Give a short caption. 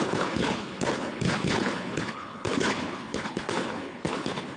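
Professional fireworks display.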